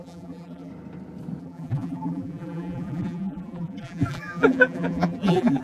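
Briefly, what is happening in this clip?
Van running, heard as a low hum from inside the cab.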